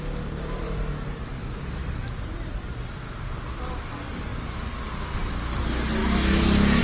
in the market, motorcycle, Vendors, Construction sound